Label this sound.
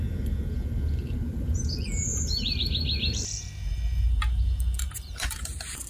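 bird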